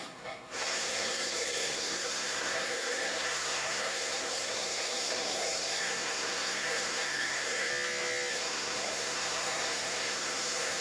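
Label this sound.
hair clippers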